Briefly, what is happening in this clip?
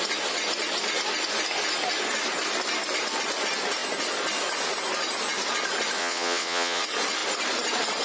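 Continuous din of many residents clapping and clanging metal plates and utensils across the neighbourhood, a dense, steady clatter with no letup: the Janta curfew clapping salute.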